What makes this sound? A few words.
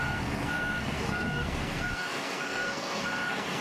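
reversing alarm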